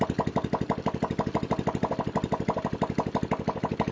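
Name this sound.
motorcycle engine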